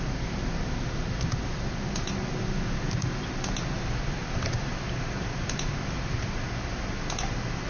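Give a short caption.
Typing on a computer keyboard: irregular, quiet keystrokes in short runs, over a low steady hum.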